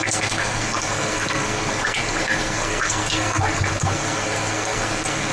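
Cooking oil poured from a plastic bottle into a hot kadai: faint splashing with scattered small ticks, stopping about four seconds in.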